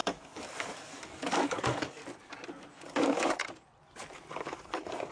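Hard plastic tool cases being handled and opened on the ground: a series of clacks, latch snaps and rattles, with the loudest clatter about two and a half seconds in.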